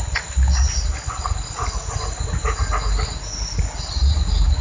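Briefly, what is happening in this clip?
Night insect chorus: a steady high-pitched buzz with repeated rapid chirping trains from crickets layered on top.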